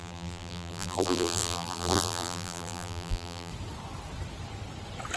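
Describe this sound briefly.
A hooked carp splashing and thrashing at the surface of the lake.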